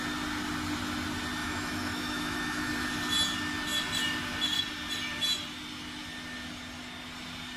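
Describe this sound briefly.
CNC wood router running: a steady machine whine.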